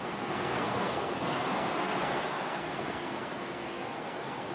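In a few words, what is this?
freight train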